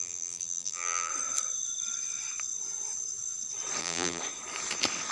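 Steady high-pitched chirring of night insects such as crickets, with a brief louder rustling scuff about three and a half seconds in.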